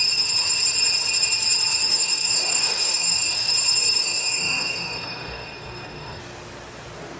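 Altar bells rung continuously at the elevation of the host during the consecration, a steady high shimmering ring that dies away about four and a half seconds in.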